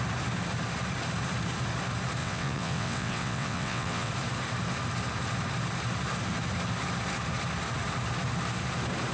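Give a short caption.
CC 201 diesel-electric locomotive's GE 7FDL-8 V8 diesel engine idling steadily while the locomotive stands waiting.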